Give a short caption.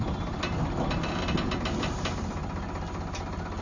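Tractor-mounted hydraulic rotary road broom sweeping a gravel road.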